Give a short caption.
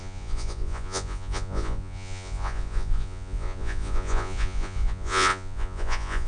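Chin strap being adjusted on a football helmet: the strap slides and rubs through its plastic buckle against the helmet shell, giving faint scattered clicks and rubbing.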